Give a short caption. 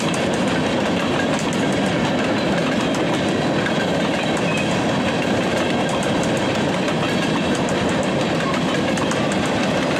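Freight train of covered hopper cars rolling steadily past, a continuous rumble of steel wheels on rail with clickety-clack over the rail joints.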